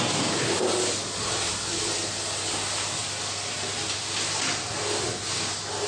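Whiteboard eraser rubbing back and forth over a whiteboard, wiping it clean, with a couple of light knocks.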